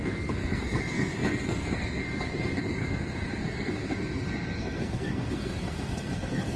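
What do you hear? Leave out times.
Empty aluminum coal gondolas of a freight train rolling past at a grade crossing: a steady heavy rumble with clatter of wheels over the rails.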